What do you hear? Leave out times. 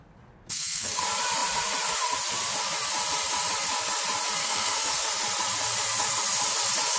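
Airless paint spray gun with a Wagner/Titan 517 HEA tip spraying at about 1,000 PSI.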